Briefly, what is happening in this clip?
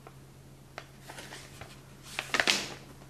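Printed paper leaflet being unfolded and folded by hand.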